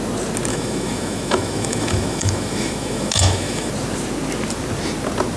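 A few scattered clicks and taps from a laptop's keys and mouse buttons as it is worked, the loudest a quick double click about three seconds in, over faint room tone.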